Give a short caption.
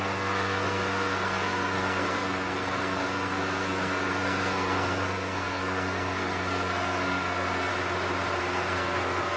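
Vehicle engine running steadily at an even speed with road noise, heard from inside the vehicle, an unchanging drone without revs rising or falling.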